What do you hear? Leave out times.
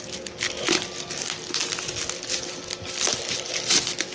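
Bubble wrap crinkling as a utility knife cuts and tears it open, with about half a dozen sharp plastic cracks and snaps.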